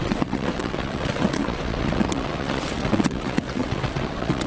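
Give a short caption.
Fireworks going off in a dense, unbroken barrage: many sharp bangs and booms over a constant crackle.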